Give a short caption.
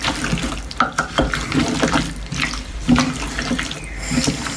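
Wooden spoon stirring wet chunks of potato and courgette in an aluminium pot, with irregular scrapes and knocks against the pot and a watery, sloshing sound from the cooking liquid.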